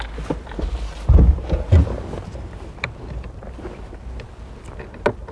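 Handling knocks and clicks from hands and a screwdriver working in under a car dashboard: two dull thumps, then a few short sharp clicks.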